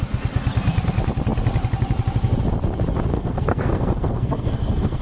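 Low, pulsing rumble of a moving vehicle's engine, mixed with wind buffeting the microphone.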